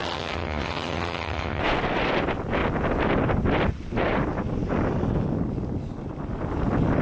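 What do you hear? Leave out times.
Wind buffeting the microphone and skis hissing and scraping over packed snow during a downhill run, rising and falling in gusts.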